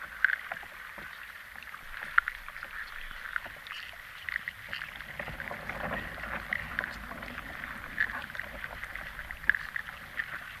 Lithuania, Vyzuona river underwater
Hydrophone recording of "snake" river.
Utenos rajono savivaldybė, Utenos apskritis, Lietuva, 4 May 2021